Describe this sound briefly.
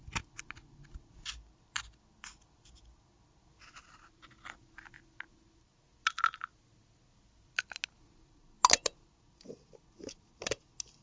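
Small tools and cosmetic containers clicking, tapping and scraping lightly, handled as makeup is worked.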